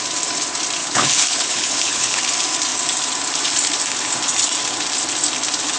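Breaded pollock fillets sizzling in hot canola oil in a frying pan, a steady hiss with small crackles. A sharp knock sounds about a second in.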